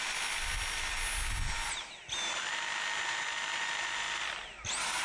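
Dyson V7 Trigger handheld cordless vacuum running in three short runs, its motor whining up to speed and winding down each time the trigger is released. The middle run has a lower whine, at the other power setting.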